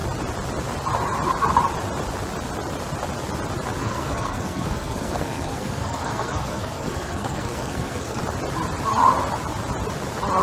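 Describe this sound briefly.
A sudden loud burst.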